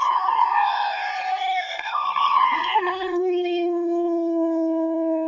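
Siberian husky howling: two long howls that slide down in pitch, then a lower, steady howl held from about two and a half seconds in.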